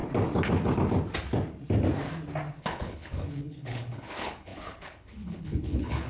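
Steel hand trowel scraping and tapping on a bed of tile adhesive spread over the floor, in short irregular strokes, with men's voices now and then.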